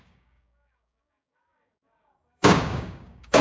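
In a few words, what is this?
gunshot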